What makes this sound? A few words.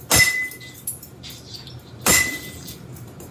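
bat hitting fixture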